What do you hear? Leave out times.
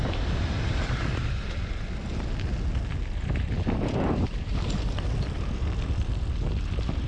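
Wind buffeting the camera's microphone during a bicycle ride: a loud, steady rumble with no let-up.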